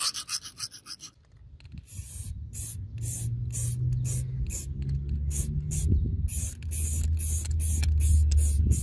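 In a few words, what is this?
file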